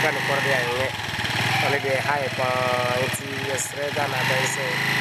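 A small engine running steadily, with people's voices talking over it.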